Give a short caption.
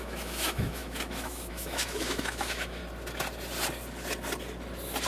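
Refractory mix being packed into a furnace mould by hand: irregular knocks, taps and scrapes of a wooden tamping rod and a shovel, with footsteps on a concrete floor.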